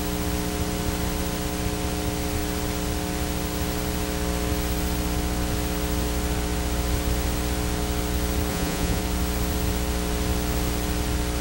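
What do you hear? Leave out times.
Steady electrical hum with even hiss, a faint drone of several fixed tones that does not change.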